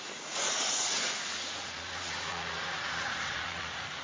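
Skis carving across packed snow, a loud hiss lasting under a second, followed by a steady low hum.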